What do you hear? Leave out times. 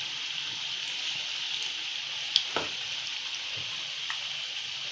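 Onion bhaji (kanda bhaji) fritters deep-frying in hot oil: a steady sizzling hiss with a few sharp pops.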